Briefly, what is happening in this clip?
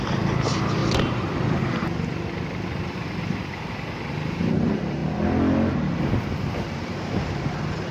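Traffic in a jam: motorcycle and car engines running at low speed close by.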